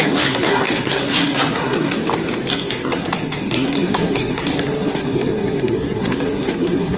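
A small group of people clapping by hand. The claps are dense at first, then thin out and die away about four seconds in.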